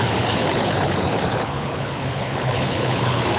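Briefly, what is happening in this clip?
Tanks driving fast over a dirt course: a steady engine drone with a low hum and a thin high whine.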